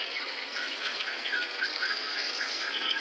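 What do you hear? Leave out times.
Many birds chirping and trilling over a steady background hiss, a busy natural soundscape.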